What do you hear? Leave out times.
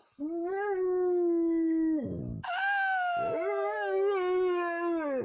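Dog howling: a short falling howl.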